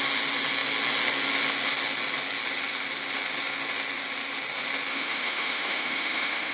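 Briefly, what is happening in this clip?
A steady hum.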